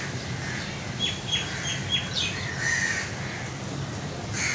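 Birds calling in the background: crows cawing a few times, with a small bird giving four quick high chirps about a second in.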